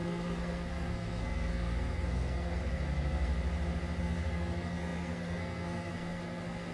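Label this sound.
hum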